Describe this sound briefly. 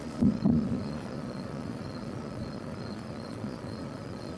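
Distant aerial fireworks shells bursting.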